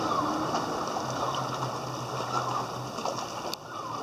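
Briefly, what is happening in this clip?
Sea-Doo jet ski engines running with water rushing and splashing in their wake.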